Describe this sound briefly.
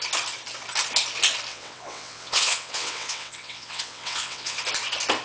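Ball-bearing chain nunchaku being swung in a freestyle routine: a dense, irregular run of metallic chain rattles and clinks and sharp knocks as the handles are caught and struck, over a steady low hum.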